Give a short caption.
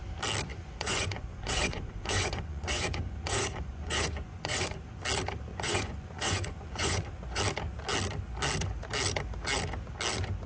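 Small hand ratchet clicking as it drives a plastic trim screw in by hand.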